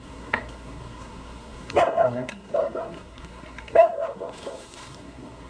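Dog barking in about three bursts of quick, short barks, starting about one and a half seconds in.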